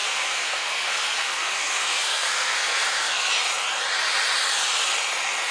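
Handheld gas torch burning with a steady hiss as its flame heats a copper oxalic acid vaporizer pipe. The hiss slowly shifts in tone up and down as the flame is swept back and forth along the pipe.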